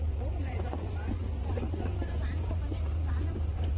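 Steady low rumble of an idling vehicle engine, with voices in the background.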